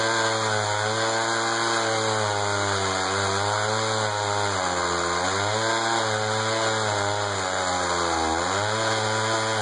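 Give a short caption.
Echo CS-500VL two-stroke chainsaw with a 20-inch bar cutting through thick red oak at full throttle.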